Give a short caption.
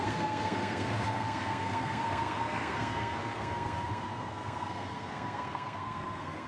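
Rail traffic.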